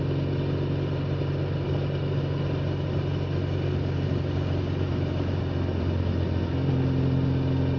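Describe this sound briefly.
BMW motorcycle engine running at steady motorway cruising speed.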